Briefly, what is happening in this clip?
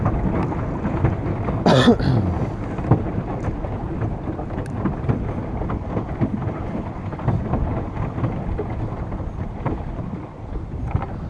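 Water washing against a plastic pedal boat's hull, with wind on the microphone, a steady noisy rush that is strongest in the low end.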